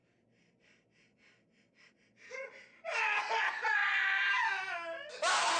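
A man's anguished wailing and sobbing cries begin about two and a half seconds in and break off into a loud, raw scream near the end.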